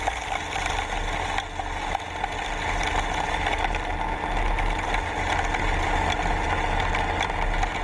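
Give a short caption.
Submersible dredge running steadily, heard underwater at its suction nozzle: a constant machine hum with many steady tones over the rush of water and sand being drawn into the ribbed intake hose.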